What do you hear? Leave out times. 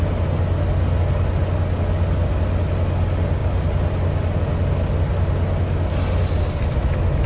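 Steady low hum inside an Alexander Dennis Enviro400 MMC hybrid double-decker bus standing still, holding one even pitch with no revving.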